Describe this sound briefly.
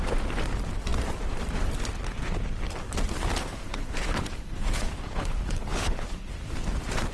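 Strong gusting wind buffeting a small backpacking tent, the fabric walls flapping and snapping again and again over a deep rumble.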